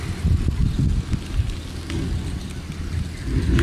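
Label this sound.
bicycle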